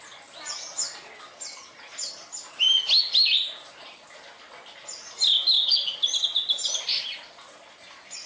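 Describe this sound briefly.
Tledekan songbird singing.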